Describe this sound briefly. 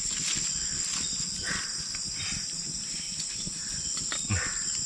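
Steady high-pitched chirring of night insects, with a few faint clicks.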